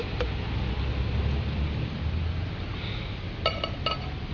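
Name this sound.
food can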